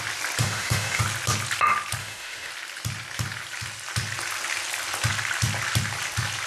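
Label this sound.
frying fish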